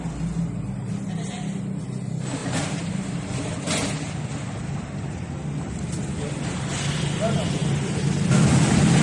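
A heavy machine on a wheeled stand rolling as it is pushed across the floor, over a steady low hum that grows louder near the end.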